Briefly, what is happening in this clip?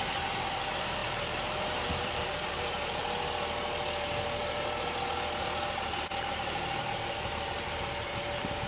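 International 530 8.7-litre inline-six diesel in a dump truck, running at a steady idle.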